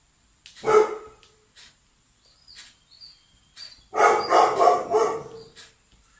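A dog barking: one bark about half a second in, then a quick run of barks from about three and a half to five and a half seconds in.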